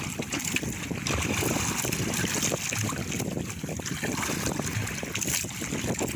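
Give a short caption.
Wind rushing across the microphone over choppy sea waves washing against a small outrigger boat.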